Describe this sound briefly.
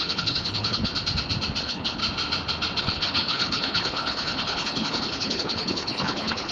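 Small live-steam garden-railway locomotive chuffing rapidly and evenly as it hauls a train of bogie wagons.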